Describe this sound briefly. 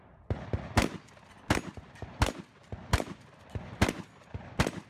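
Competition gunfire.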